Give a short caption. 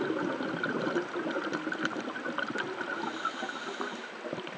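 Scuba diver's regulator breathing heard underwater through the camera housing.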